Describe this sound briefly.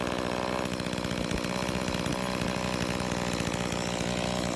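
ECHO CS-2511T top-handle two-stroke chainsaw revving up and running at high speed while cutting a cottonwood limb.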